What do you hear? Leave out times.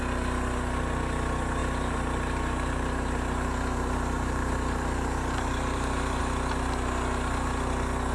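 Homemade band sawmill's gas engine running steadily at a constant speed while the band blade saws through a log.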